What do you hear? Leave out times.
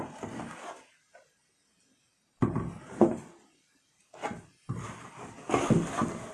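Cardboard board-game box lid being pulled off the box and set aside: cardboard rubbing and sliding.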